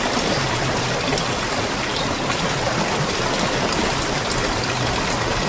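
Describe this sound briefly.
Waterfall: water splashing steadily down a stepped rock cascade into a pool.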